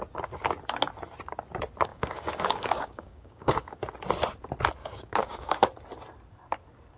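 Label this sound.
food pouch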